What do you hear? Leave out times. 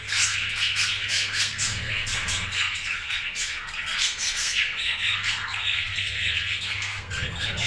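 A flock of budgerigars chattering and squawking nonstop, a dense mix of warbling calls and sharp chirps.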